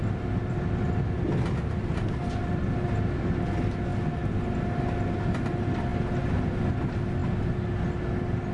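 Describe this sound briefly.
Scania K280UB bus with its 9.3-litre five-cylinder DC9 diesel and ZF Ecomat six-speed automatic gearbox, heard on board while under way.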